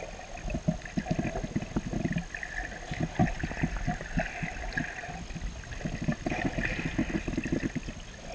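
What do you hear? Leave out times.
Muffled underwater noise around a snorkeler's camera.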